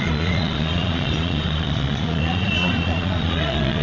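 Outdoor ambience of a cricket ground: indistinct distant voices of players and onlookers over a steady low rumble.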